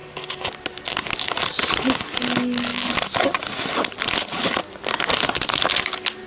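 Pokémon card pack packaging being handled: irregular crinkling and rustling, with scattered sharp clicks and taps, dying down near the end.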